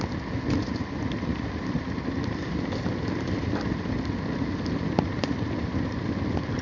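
Campfire burning, with faint irregular crackles and pops over a steady hiss.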